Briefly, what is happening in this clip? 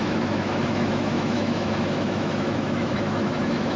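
Fendt 415 Vario tractor's six-cylinder diesel running at a steady note under load while it drives a Krone Comprima V 150 XC round baler picking up a lucerne swath.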